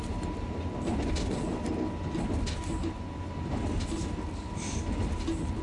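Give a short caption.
Passenger train running on rails, heard from the driver's cab: a continuous low rolling rumble with scattered knocks, and a thin steady high tone throughout.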